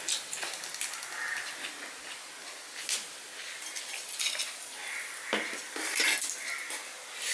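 Stainless steel bowls clinking and knocking on the table as a bowl of curry is moved, the loudest clinks about six seconds in, with sharp taps a little after three and five seconds in. Softer squelching of fingers mixing rice on a steel plate runs underneath.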